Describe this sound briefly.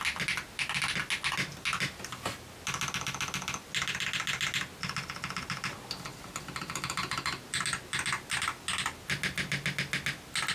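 Typing on a heavily modded budget 60% mechanical keyboard.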